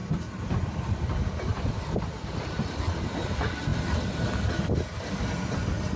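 LMS Ivatt Class 2MT 2-6-0 steam locomotive No. 46512 and its coaches rolling past along the platform, wheels rumbling and knocking irregularly over the track, with the loudest knock about four and a half seconds in.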